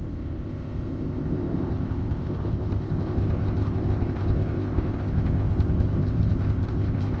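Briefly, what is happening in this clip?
Automatic car wash heard from inside the car's cabin: rotating cloth brushes scrub across the windshield and body over the steady rumble of the wash machinery.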